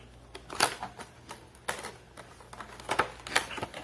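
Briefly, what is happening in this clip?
Cardboard microphone box being unboxed by hand: a string of separate scrapes, rustles and clicks as the paper sleeve is slid off and the lid lifted.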